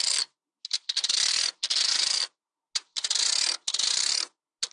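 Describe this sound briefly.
Small magnetic balls clicking as they snap onto one another: dozens of sharp single clicks, often in quick runs of two to four.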